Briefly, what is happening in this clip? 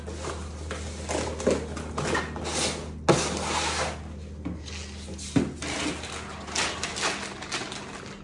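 Cardboard parts boxes and plastic packaging handled on a wooden tabletop: rustling and scraping with a few sharp knocks.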